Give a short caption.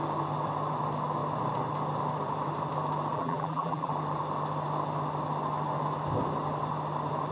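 Aquarium equipment running: a steady low hum under an even hiss.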